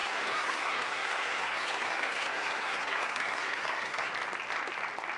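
Audience applauding, a dense, steady clapping that starts to fade near the end.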